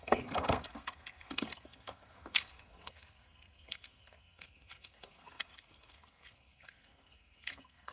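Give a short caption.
Scattered light clicks, taps and clinks of fishing tackle being handled in a plastic kayak: a lure and line being worked loose from a freshly caught fish.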